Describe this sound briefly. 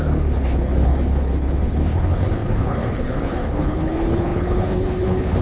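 Yamaha R15 V4's 155 cc single-cylinder engine accelerating hard from a standstill through the gears, its pitch climbing and dropping at each upshift. Heavy wind blast on the microphone covers much of it.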